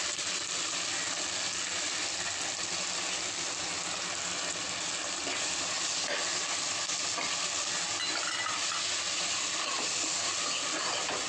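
Onions, tomatoes and garlic sizzling steadily in sesame oil in a pressure pan, while a steel ladle stirs spice powder through them. The ladle scrapes and clinks against the pan several times in the second half.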